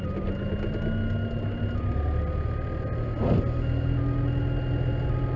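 Tractor engine and drivetrain running, heard from inside the cab while it pushes a snow plough: a steady drone with a thin whine over it, the engine note shifting about halfway through. A single short clunk comes about three seconds in.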